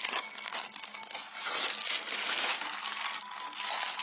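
Irregular crinkling and crackling of something being handled, loudest in bursts about two seconds in and near the end, over a faint steady high tone.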